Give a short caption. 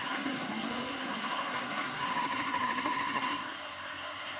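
Capstan lathe running with its spindle turning, a steady machine hum with several held tones.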